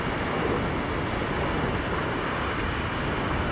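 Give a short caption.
Whitewater rapids of the Merced River rushing over rocks: a loud, steady wash of water noise.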